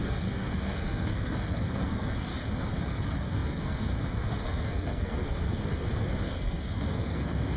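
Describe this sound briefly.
Freight wagons of a mixed freight train rolling past close by: a loud, steady noise of steel wheels running on the rails, with no break.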